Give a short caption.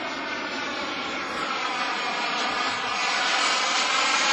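Radio-controlled model jet flying past.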